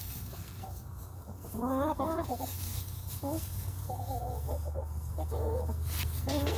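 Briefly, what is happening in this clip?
Backyard hens clucking while foraging in straw.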